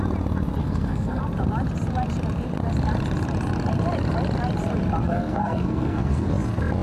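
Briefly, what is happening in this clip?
Motorcycle riding noise heard from a camera on a moving Yamaha FJR1300: its inline-four engine running steadily under the rush of wind and road, with other touring motorcycles running close ahead through a left turn.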